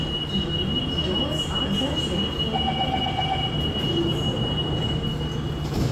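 SMRT CT251 metro train running with a low steady rumble. Its wheels give a high-pitched, steady squeal that starts just after the beginning and stops about five and a half seconds in.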